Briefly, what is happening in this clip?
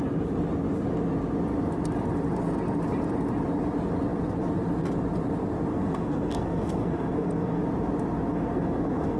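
Steady engine and airflow noise inside a jet airliner's cabin in flight: an even, low rumble with no changes.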